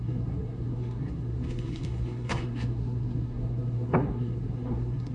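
Low steady room hum with a few small clicks and knocks of handling, the loudest about three and a half seconds in.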